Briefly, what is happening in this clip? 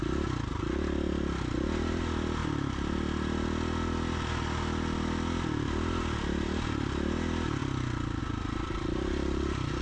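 Dirt bike engine running continuously as the bike is ridden along rocky singletrack, its pitch rising and falling with the throttle.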